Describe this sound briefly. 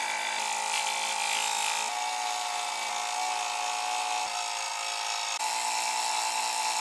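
Electric scroll saw running and cutting thin plywood, a steady motor hum under a buzzy cutting noise.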